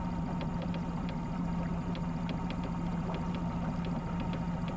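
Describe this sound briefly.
A small boat's motor running steadily at low speed, a constant even hum, with faint scattered ticks.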